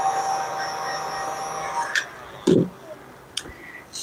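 A quiet room with faint steady tones that fade out about halfway through, then a few small sharp clicks and one soft knock.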